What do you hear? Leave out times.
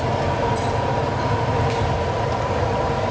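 Occasional clinks of porcelain bowls and metal utensils over a steady background rush of kitchen noise.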